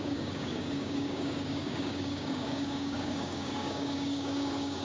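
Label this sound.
train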